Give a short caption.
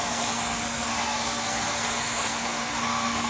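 CNC machining center running while it mills aluminium: a steady hiss with a steady low hum.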